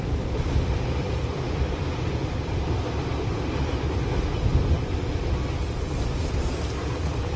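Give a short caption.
Two double-headed QJ-class 2-10-2 steam locomotives working hard upgrade, heard from far off as a steady low rumble of their exhaust.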